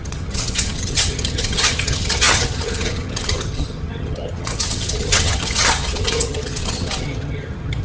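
Foil trading-card pack wrappers crinkling and tearing open by hand, in irregular crackles, over a steady low electrical hum.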